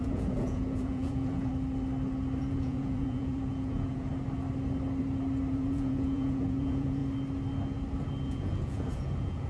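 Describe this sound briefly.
Aoi Mori Railway electric train running between stations, heard from inside the passenger car.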